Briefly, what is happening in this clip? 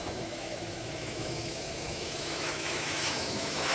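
Carpet shampoo extractor running: its motor hums steadily while the wand's floor tool is drawn over the carpet, spraying and sucking up water with a steady hiss.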